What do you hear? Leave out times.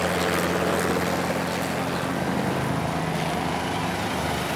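Helicopter noise: a steady, even hum of rotors and turbine engine.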